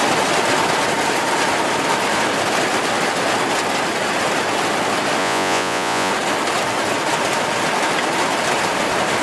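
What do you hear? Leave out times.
Heavy rain falling steadily, an even hiss without breaks or single strikes.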